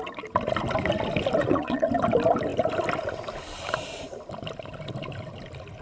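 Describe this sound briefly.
Scuba divers breathing through regulators underwater.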